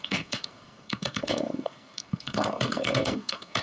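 Typing on a computer keyboard: a run of irregular key clicks, some coming in quick clusters.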